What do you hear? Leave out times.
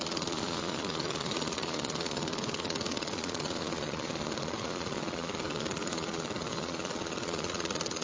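Inboard engines of motorised wooden fishing boats running steadily as they come in through the surf, with a low rumble and a knocking beat mixed into sea noise.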